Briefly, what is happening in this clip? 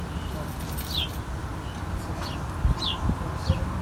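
Small bird calling faintly.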